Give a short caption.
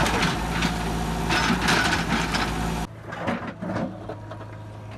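JCB 3DX backhoe loader's diesel engine running steadily as the backhoe bucket digs into broken rock.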